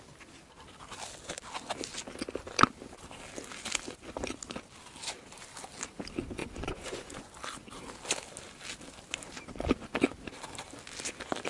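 Close-miked eating sounds of a soft, powdered cream-filled donut being torn open and bitten: irregular small smacks and clicks of chewing.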